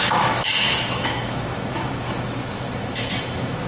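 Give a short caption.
Clicks and clunks of the line striper's steel handlebar and front-wheel lift lever being worked to raise the front wheel.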